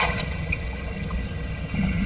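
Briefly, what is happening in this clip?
Muffled underwater sound: a steady low hiss broken by a few sharp clicks.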